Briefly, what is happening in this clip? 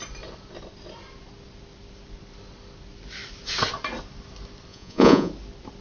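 Scattered metal knocks and clatter as a steel rebar is set in a bench vise.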